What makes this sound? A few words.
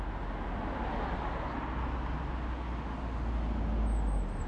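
car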